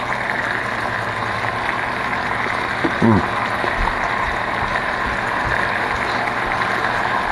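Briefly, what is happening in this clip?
Chunks of marinated fish fillet frying in butter in a small frying pan: a steady bubbling sizzle.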